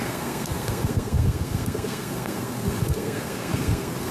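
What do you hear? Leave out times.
Light laughter and low murmuring from a room of people, with the speaker chuckling, in reaction to a joke.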